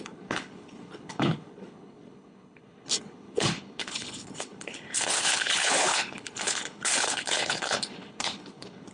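A few light taps, then crinkling and tearing of a foil trading-card pack wrapper being opened and handled, densest in the middle and stopping a couple of seconds before the end.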